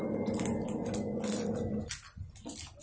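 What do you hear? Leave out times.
Malpuas frying in hot ghee.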